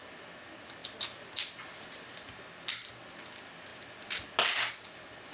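Sharp metallic clicks and clinks from a padlock and its brass key being handled and the key set down on a wooden table, a few scattered at first and loudest about four and a half seconds in, with a brief high ring.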